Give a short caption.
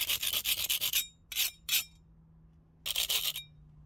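A wire brush and a metal scraper rasping acid-softened mortar off brick.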